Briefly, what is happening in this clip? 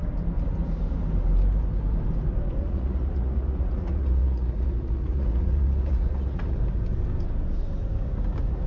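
Scania R500 truck's diesel engine running at low city speed, heard inside the cab as a steady low rumble.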